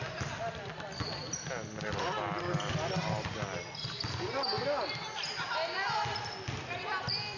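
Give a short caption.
Basketball game sounds on a hardwood court in a large hall: sneakers squeaking, the ball bouncing, and players and coaches calling out.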